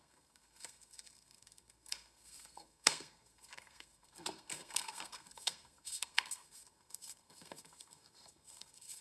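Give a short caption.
Hands handling unboxing packaging: paper leaflets, sticker sheets and small plastic bags rustling, with scattered sharp clicks and taps as items are picked up and set down on a wooden table.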